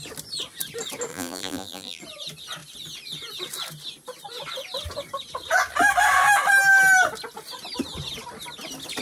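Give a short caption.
Chickens clucking in bamboo coops.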